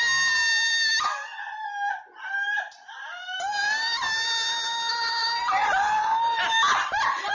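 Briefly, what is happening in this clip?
A person screaming in long, high-pitched shrieks.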